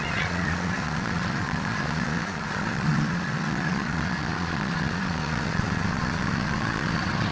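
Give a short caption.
Amphibious car's engine running steadily under way, heard from on board.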